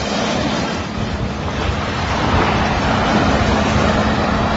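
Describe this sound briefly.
Small Gulf waves breaking and washing up on a sandy beach.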